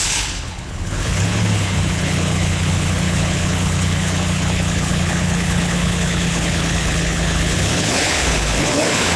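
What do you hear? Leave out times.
A 1991 Chevrolet Camaro's 3.1-litre V6 idles steadily.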